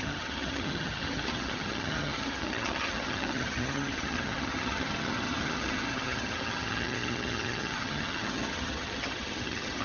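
Kubota KH-027 mini excavator's diesel engine running steadily, with a few short sharp knocks as the machine works.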